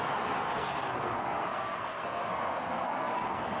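A car passing on the highway close by: tyre and road noise swells to its loudest about a second in, then slowly fades.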